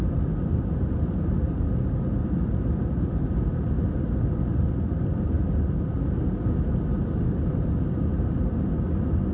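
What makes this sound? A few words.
jet engine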